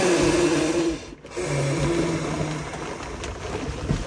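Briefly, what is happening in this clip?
Nylon sleeping bag and stuff sack rustling and swishing as the bedding is unpacked and spread out.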